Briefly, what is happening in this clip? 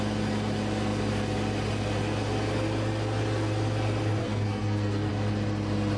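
Exmark Lazer Z zero-turn mower running steadily while mowing grass.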